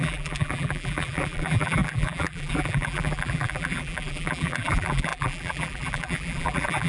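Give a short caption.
Mountain bike ridden at speed: tyre rolling noise and wind rumble on the microphone.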